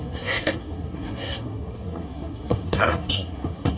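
A fairly quiet stretch over a low steady hum, broken by a few short sounds from small children playing, with a brief cluster of them near the end.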